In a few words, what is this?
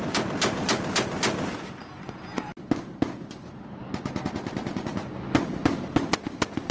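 autocannon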